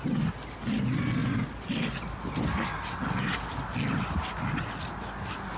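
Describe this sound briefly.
Dogs play-growling while wrestling: a run of short, low growls at irregular intervals, with faint birdsong behind.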